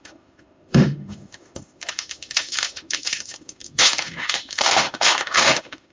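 Wrapper of an Upper Deck hockey card pack being torn open and crinkled by hand: a dense run of sharp crackles over several seconds, loudest toward the end, after a single short knock about half a second in.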